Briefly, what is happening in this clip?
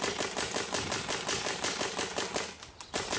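Paintball marker firing rapid strings of shots, several bursts separated by short pauses.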